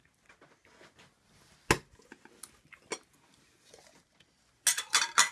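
A few sharp clicks and knocks of tableware on a table: one about two seconds in, a lighter one a second later, and a quick cluster of clicks near the end, with quiet between.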